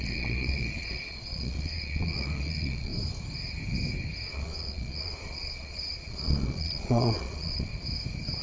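Steady high chirping of insects from the shore, pulsing about two to three times a second, over a low uneven wash of wind and water lapping around a kayak on a lake.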